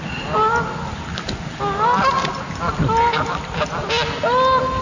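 Geese honking, a string of short calls repeated irregularly throughout.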